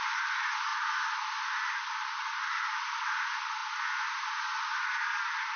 Randers NØ, Randers, Danmark - Crows nesting
Here the crows nest and there are hundreds, making a nice show
Randers NØ, Denmark